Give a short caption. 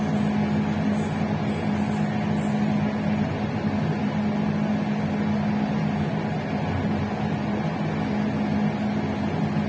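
Moving passenger train running at a steady pace: a constant drone with a steady low hum and rolling noise, unchanging throughout.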